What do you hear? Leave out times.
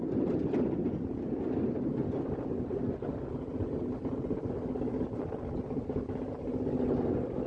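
Diesel engine of a moored fishing boat idling, a steady low drone with an even hum.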